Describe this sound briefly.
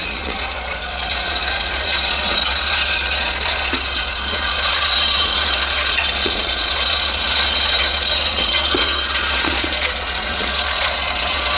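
Bolt feeder with a reciprocating ram elevator running: steel bolts clink and rattle continuously against the steel hopper and ram plates, over a steady low hum from the drive.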